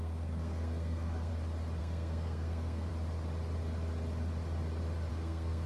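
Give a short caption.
Steady, loud drone of a light aircraft's engine and propeller.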